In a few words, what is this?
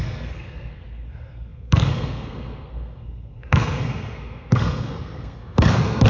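basketball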